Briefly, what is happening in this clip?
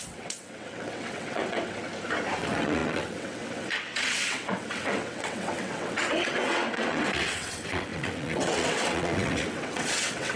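Kitchen clatter of metal baking trays, an oven door and pans being handled: a steady run of irregular knocks, clanks and scrapes.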